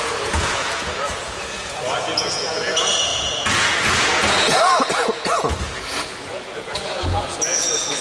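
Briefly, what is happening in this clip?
Several basketballs bouncing irregularly on an indoor court floor as players dribble and shoot during a warm-up, the thumps coming thick and overlapping throughout.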